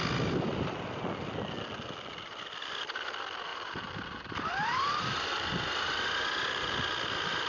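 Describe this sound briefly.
Absima AB1BL brushless electric RC buggy driving, heard from a camera mounted on its chassis. The motor and drivetrain whine rises and falls in pitch with the throttle over a steady rumble of tyres on tarmac and later on cobbles.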